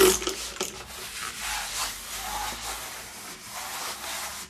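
Scrubbing and wiping strokes as a surface is cleaned: a rubbing noise, loudest in the first half-second, then softer and steadier.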